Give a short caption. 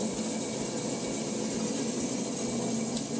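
Three-phase band saw running steadily on a variable frequency drive, a constant motor hum with the blade turning.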